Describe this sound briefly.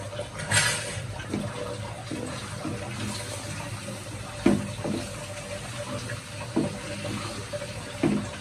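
Broccoli, potato and tomato curry frying in oil in a pan, a steady sizzle.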